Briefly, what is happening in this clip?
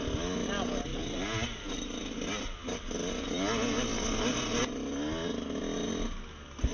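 Dirt bike engine running as the bike is ridden, its pitch repeatedly rising and falling as the throttle is opened and closed.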